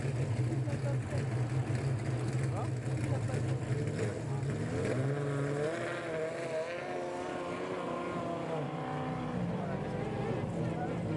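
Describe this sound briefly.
Pagani Zonda R's V12 idling with a steady low drone.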